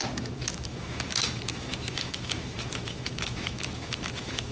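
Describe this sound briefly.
Scattered small sharp clicks and taps of a screwdriver driving screws into a plastic rope-lanyard device's sheaves, irregular and spaced out, with rope and plastic being handled in between.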